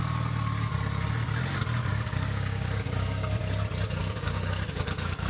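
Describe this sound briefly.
Turbocharged four-cylinder engine of a drag-raced Chrysler Conquest running at low revs as the car is driven slowly out of a garage.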